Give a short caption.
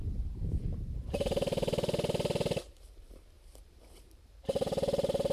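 Airsoft electric rifle firing two full-auto bursts.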